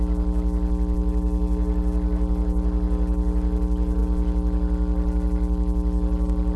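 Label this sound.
electrical hum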